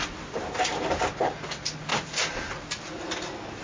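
Irregular rustles and light clicks and taps of hands handling things at a tabletop, scattered through, the loudest a little after two seconds in.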